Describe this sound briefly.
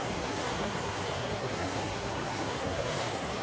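Freight train of enclosed autorack cars rolling past: a steady rushing noise of steel wheels on rail, with an occasional faint click.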